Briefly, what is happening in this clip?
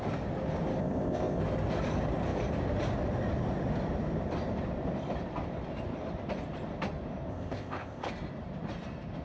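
Passenger train's wheels clattering over rail joints and points as the train rolls slowly through the station yard: an uneven clickety-clack over a steady rumble.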